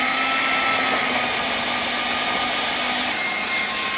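Food processor motor running steadily with a whine, its blade cutting cold diced butter into flour for shortcrust pastry; the whine shifts slightly in pitch near the end.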